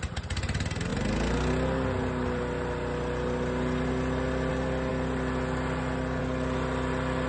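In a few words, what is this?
wood chipper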